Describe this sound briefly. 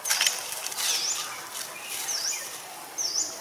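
Baby long-tailed macaques giving short high squeals several times while play-wrestling, each cry dropping in pitch.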